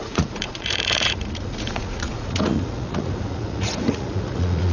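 Inside the cabin of a Ford Puma 1.7 being driven on a wet track: the engine runs with a steady low hum under tyre and rain noise. Two sharp clicks come near the start, and a short hiss about a second in.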